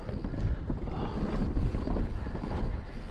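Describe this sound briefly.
Mountain bike descending fast on a dirt trail: steady tyre noise with frequent knocks and rattles from the bike over roots, rocks and wooden slats.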